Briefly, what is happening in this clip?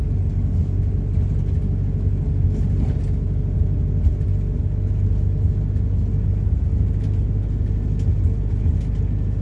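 MAZ-226 midibus engine running, heard from inside the passenger cabin as a steady low rumble whose pitch drifts slowly.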